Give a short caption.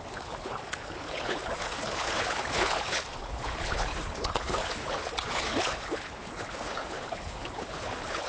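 Running river water.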